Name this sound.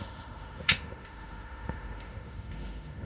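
camping stove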